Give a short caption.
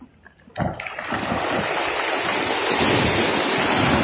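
Sea waves breaking on the shore.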